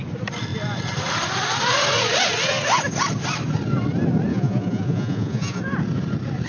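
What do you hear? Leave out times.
A 6S, low-kv 5-inch FPV racing quadcopter's motors and propellers whining through a fast lap, the pitch rising and falling with the throttle.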